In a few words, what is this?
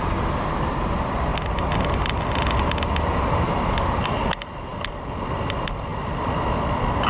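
traffic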